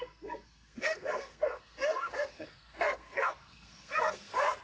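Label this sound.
dog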